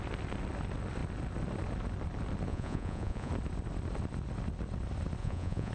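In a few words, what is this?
drone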